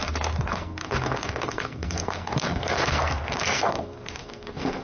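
Clear plastic packaging crinkling and crackling as sheets of vellum paper are slid out of it, in irregular rustling bursts: really loud plastic noises.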